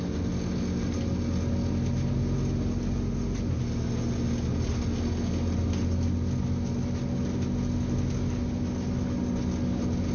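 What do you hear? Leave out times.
Inside a Scania OmniCity single-deck bus under way: its diesel engine hums steadily, with the engine note drifting up and down a little as the bus drives. Faint rattles and clicks come from the cabin fittings.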